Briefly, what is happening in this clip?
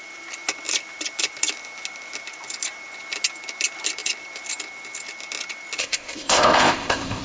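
A knife chopping green beans on a plastic cutting board, a quick run of sharp taps.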